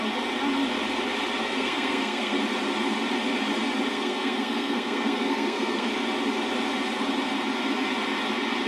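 Steady rushing noise at an even level, with no distinct events.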